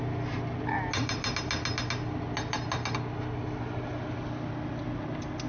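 A quick run of sharp clicks, about a dozen in a second, then a few more after a short pause, over a steady low hum.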